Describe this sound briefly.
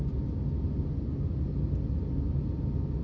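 Steady cabin noise of an Airbus A321neo climbing out after takeoff: a low, even rumble of its Pratt & Whitney geared turbofan engines and the airflow past the fuselage, heard from a window seat.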